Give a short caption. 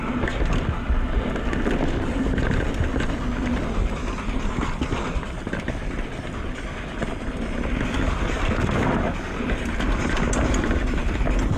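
Downhill mountain bike rolling fast down a dirt trail: steady tyre and trail noise with frequent short knocks and rattles from the chain and frame over bumps.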